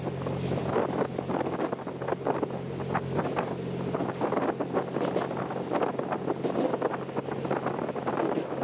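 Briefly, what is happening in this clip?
Wind buffeting the microphone on the open-air observation deck of the moving Twilight Express Mizukaze, over the train's steady low hum and running noise.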